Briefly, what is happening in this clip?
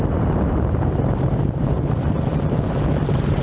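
Yuneec Typhoon G quadcopter's motors and propellers droning steadily in flight, heard from on board, with wind buffeting the microphone.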